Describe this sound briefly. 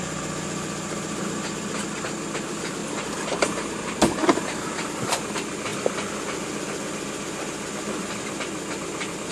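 Volkswagen Golf Mk4 1.9 TDI PD diesel engine firing up and idling, with scattered sharp cracks and knocks from the 02M gearbox and clutch area. The noise persists even after a broken 1st/2nd selector fork was replaced, and its cause is still unknown.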